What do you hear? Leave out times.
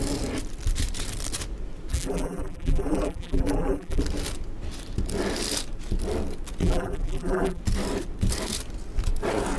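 Blue painter's tape pulled off the roll in a series of short rips and pressed down by hand over the crinkly plastic cover film of a diamond painting canvas.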